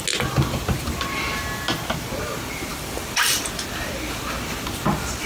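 A few light clicks and a brief swish as painting supplies are handled on a table, with a dull thump near the end.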